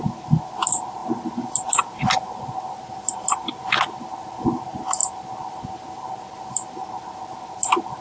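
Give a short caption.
Scattered sharp clicks of a computer mouse and keyboard, about ten at irregular intervals, over a faint steady hum.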